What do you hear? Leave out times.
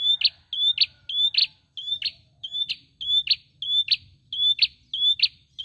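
Caged tailorbird (prenjak) calling with short, sharp, high chirps.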